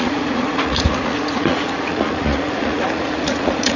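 Someone chewing bites of fried, sugar-coated sweet potato (kamote cue), with a few small soft crunches and clicks, over a faint low steady hum.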